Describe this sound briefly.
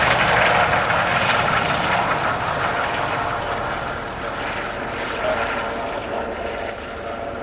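Helibras HM-1 Panthera (Eurocopter AS565 Panther) military helicopter, turbines and fenestron tail rotor running as it hovers low.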